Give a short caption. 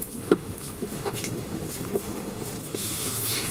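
Close-miked chewing and biting of beef head curry eaten by hand: small wet mouth clicks and smacks throughout.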